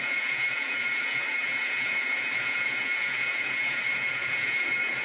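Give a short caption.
Metal lathe facing an engine flywheel: a steady cutting noise with a constant high-pitched ring as the tool skims the grooved, worn clutch face flat, the wear that causes clutch dragging.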